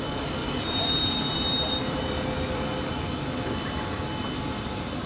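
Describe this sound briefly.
Steady background noise of a large aircraft factory hall.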